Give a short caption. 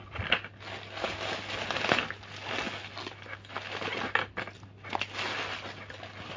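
Plastic bags and packaging rustling and crinkling as items are handled and rummaged through, irregularly with small crackles, over a steady low hum.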